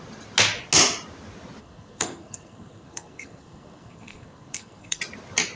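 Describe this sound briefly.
Sharp clicks and taps of metal tweezers and small parts against the frame of an opened Oukitel WP6 rugged phone.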